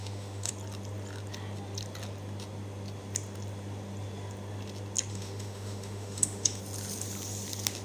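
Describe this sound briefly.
A person biting and chewing raw cucumber slices, with short crisp crunches scattered throughout.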